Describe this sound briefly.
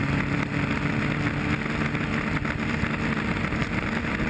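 A 2.5 Liter Stock inboard hydroplane's four-cylinder engine running at racing speed, heard from on board with a heavy rush of wind and water spray.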